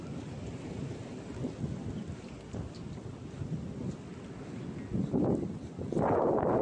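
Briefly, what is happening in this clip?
Footsteps crunching through snow, with rustling and handling noise on a phone's microphone.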